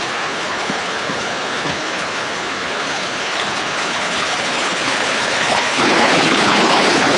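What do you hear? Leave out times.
Steady rush of a fast-flowing river running over rocks in rapids.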